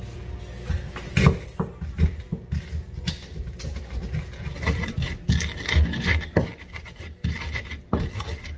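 Wooden pestle crushing and grinding red chilies and garlic in a wooden mortar (Indonesian cobek and ulekan) for sambal bawang: irregular wood-on-wood knocks with grinding between them.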